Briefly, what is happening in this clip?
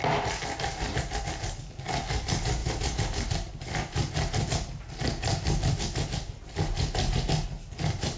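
Lemon halves twisted back and forth on a ridged plastic hand citrus juicer.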